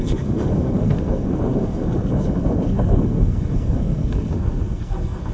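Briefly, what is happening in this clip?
Wind buffeting the microphone: a steady low rumble.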